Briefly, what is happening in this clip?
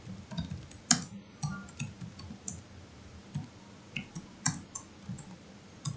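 Typing on a computer keyboard in irregular bursts of key clicks, with several louder, sharper key strikes.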